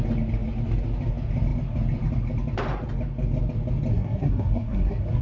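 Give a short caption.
An engine idling steadily.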